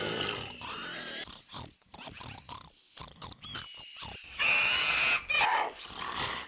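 A dog chewing and tugging at a stuffed plush toy, making low throaty animal noises, with many short, sharp chewing noises. A loud, high, steady-pitched squeal comes about halfway through.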